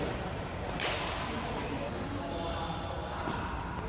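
Badminton rackets hitting a shuttlecock in a rally, sharp cracking hits with the loudest about a second in and another about three and a half seconds in, echoing in a large hall. A short high squeak sounds in the second half, typical of court shoes on the floor.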